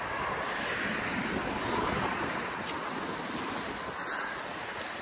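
Steady rush of wind on the microphone while skating fast, mixed with the rolling rumble of inline skate wheels on wet asphalt.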